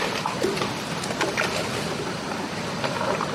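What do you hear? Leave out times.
Asian elephant feeding on fresh grass and leaves: rustling and crackling as its trunk gathers and snaps the stalks.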